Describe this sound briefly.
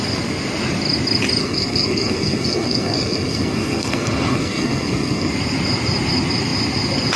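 Night crickets and insects trilling in a steady, pulsing chorus, over footsteps rustling through grass and brush.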